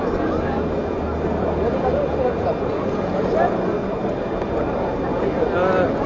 Praha 1, Czechia, Old Town Square